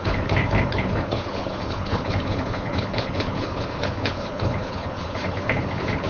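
Bristle brush scrubbing dark oil paint onto stretched canvas: a run of short, irregular scratchy strokes over a steady low hum.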